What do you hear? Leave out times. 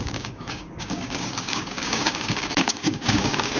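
White plastic courier mailer bag being handled and torn open by hand: an irregular run of crinkling, rustling and crackling.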